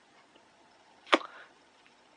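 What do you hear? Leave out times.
A man's voice trails off.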